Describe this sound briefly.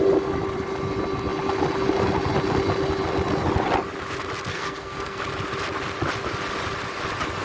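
Outboard motor driving a small aluminum jon boat at a steady cruising speed: a constant hum, with wind and water rushing past.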